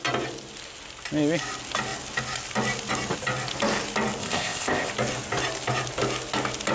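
Metal spatula and bench scraper chopping fried eggs on the steel top of a Blackstone griddle: repeated sharp clacks of metal on metal, about three a second, over a steady frying sizzle.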